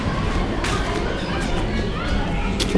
Carre Curial, Chambéry, France - Carré Curial
En sortant de la médiathèque, la cour du Carré Curial, étourneaux dans les platanes, aire de jeu, passants.